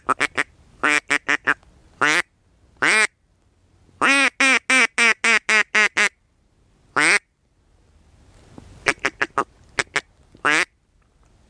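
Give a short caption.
Hand-held duck call blown in quacking calls.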